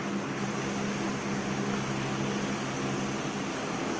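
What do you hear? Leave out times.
Steady low machine hum, several low tones over an even hiss.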